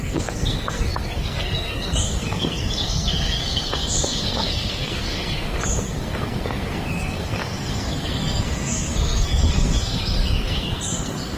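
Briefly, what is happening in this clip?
Songbirds singing, with many short high chirps and trills overlapping throughout. Occasional low thumps sound underneath.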